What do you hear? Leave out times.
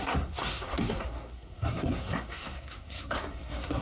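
Hands shifting things inside a leather tote and pushing in a pair of high-heeled shoes: faint, irregular rubbing with soft knocks.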